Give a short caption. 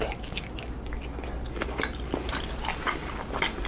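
A person chewing and biting strawberry chapssaltteok, a soft glutinous rice cake wrapped around a fresh whole strawberry, close to the microphone. The sound is faint: a stream of small, irregular wet mouth clicks.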